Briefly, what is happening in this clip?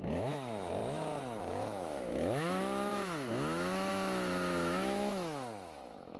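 Echo CS-355T top-handle two-stroke chainsaw revving up and down over and over, its pitch rising and falling with each squeeze of the throttle, while cutting up small branches.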